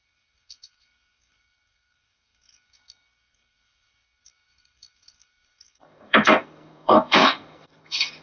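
Parts of a flat-pack particleboard bookcase being handled: a few faint ticks, then, about two-thirds of the way in, a quick series of five or six short, loud scrapes and knocks as the thin fibreboard back panel is moved against the frame.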